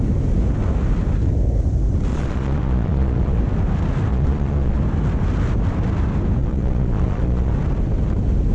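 Heavy wind buffeting on the microphone of a motorcycle riding at highway speed, around 100 km/h, a steady rumbling rush with the engine and tyre noise buried under it.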